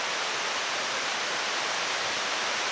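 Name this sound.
water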